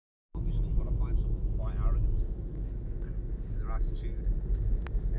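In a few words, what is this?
car interior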